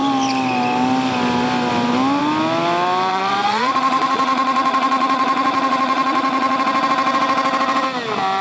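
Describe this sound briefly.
Yamaha R6 sportbike's inline-four engine held at high revs while the rear tyre spins in a burnout.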